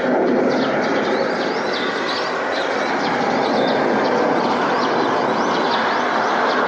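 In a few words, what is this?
jet airliner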